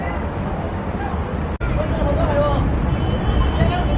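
Voices of players and spectators shouting on a football pitch, heard from a distance, over a steady low rumble on the microphone. The sound drops out for an instant about two seconds in.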